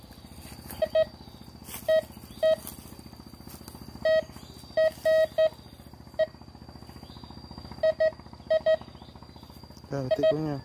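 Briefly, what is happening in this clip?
Metal detector signalling targets as it is swept over the ground: short beeps at irregular intervals.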